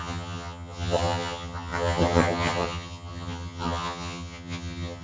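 A hooked rohu splashing and thrashing at the water's surface as it is drawn in to the bank, in a run of irregular splashes.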